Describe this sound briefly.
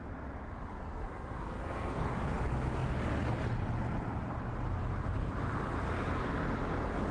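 Heavy diesel trucks driving past on a town road, engine noise mixed with tyre noise.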